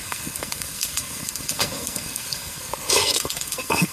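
Eating from an instant keema curry rice cup with a spoon: a few sharp clicks and taps of the spoon against the cup, a brief rustle about three seconds in, and a short high squeak near the end.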